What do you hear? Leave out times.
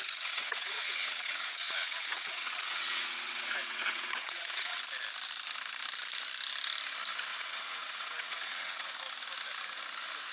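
Dirt bike engines running and revving as riders pass on the course, a steady buzzing that rises and falls, with a few sharp clicks.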